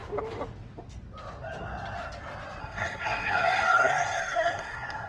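Rooster crowing. A short call at the start, then one long crow that builds over about four seconds and is loudest near its end.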